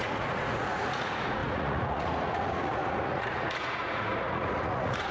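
Ice hockey play in an indoor rink: a steady din of skates on ice and crowd voices, with several sharp clicks of sticks and puck.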